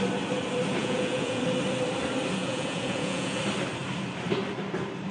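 Steam injection of a commercial deck oven hissing into the baking chamber over a steady low machine hum, the hiss dying away about three and a half seconds in.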